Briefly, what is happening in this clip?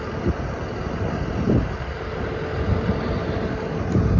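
City road traffic passing: car engines and tyre noise.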